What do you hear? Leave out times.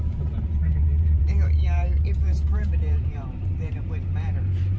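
Car interior noise while driving slowly on a paved road: a steady low rumble of engine and tyres that shifts in level a few times.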